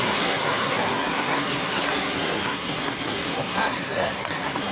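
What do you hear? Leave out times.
City street ambience: steady traffic noise from passing engines, with scattered short horn beeps and indistinct voices of people nearby.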